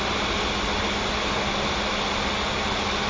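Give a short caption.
A steady mechanical drone with hiss and a constant low hum, unchanging throughout.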